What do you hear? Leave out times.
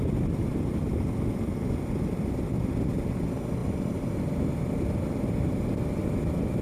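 Honda Africa Twin CRF1000L's parallel-twin engine running steadily at highway cruising speed, under heavy wind buffeting on the bike-mounted microphone.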